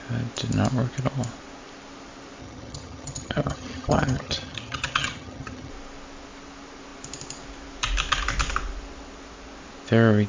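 Typing on a computer keyboard in three short bursts of key clicks, with pauses between them. A faint steady hum runs underneath.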